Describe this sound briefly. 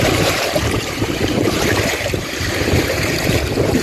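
Strong wind gusting across the microphone: a steady rushing noise with low buffeting.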